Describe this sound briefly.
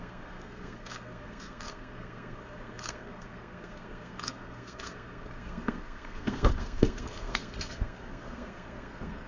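Hand trigger spray bottle of bubble leak-detector solution squirted in short sprays onto the refrigerant line fittings of an air-handler coil during a leak search.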